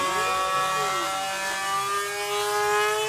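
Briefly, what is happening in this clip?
A sustained, siren-like tone of several pitches rising slowly and steadily.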